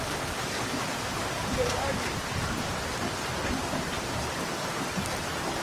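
Heavy rain falling steadily on pavement and open water, a constant hiss with a few sharp drop ticks close by.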